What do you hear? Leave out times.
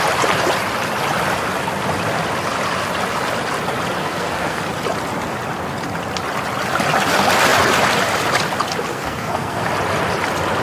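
Waves washing in: a steady rush of water that swells and fades.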